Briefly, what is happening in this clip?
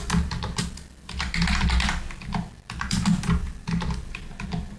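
Typing on a computer keyboard: quick, irregular runs of keystrokes broken by short pauses.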